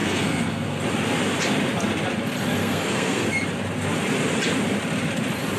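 Kerupuk (cracker) slicing machine running, a steady, dense mechanical rattle with a few faint clicks.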